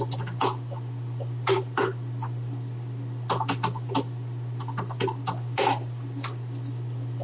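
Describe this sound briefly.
Typing on a computer keyboard: separate key clicks, alone and in short quick runs with pauses between, over a steady low hum.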